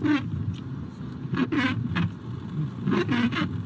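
Low, steady rumble of a car, heard from inside its cabin, with several short, loud sounds breaking in about once a second.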